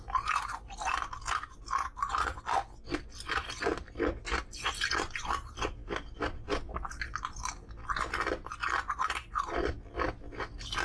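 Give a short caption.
Ice cubes being bitten and chewed close to the microphone.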